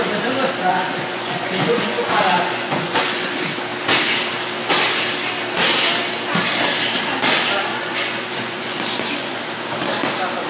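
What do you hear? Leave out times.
Kicks and punches landing on handheld Thai kick pads and focus mitts: irregular sharp slaps and thuds, some in quick clusters, with voices in the background.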